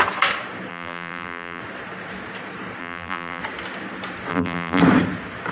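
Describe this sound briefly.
Handling noise from toy tractor and harvester models: scattered sharp clicks and knocks.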